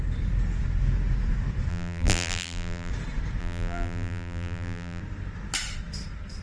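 A single shot from a .22 LR rifle fitted with the SAK sound moderator about two seconds in: a short sharp crack with a brief tail. About three and a half seconds later comes a sharp clack and two small clicks as the rifle is handled, all over a low steady rumble.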